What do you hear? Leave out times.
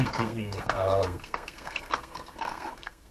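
A man's brief hesitant voice.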